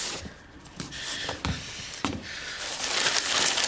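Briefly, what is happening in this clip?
Hurried rummaging: a few separate knocks and thuds.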